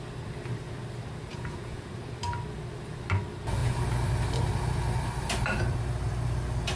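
Wooden chopsticks ticking against a glass bowl while beating eggs: light, scattered clinks over a low hum. The hum grows louder about three and a half seconds in, and a few sharper clinks follow near the end.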